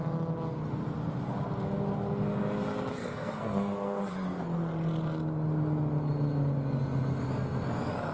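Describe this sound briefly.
Modified street cars' engines revving hard and passing on a race track, rising and falling in pitch.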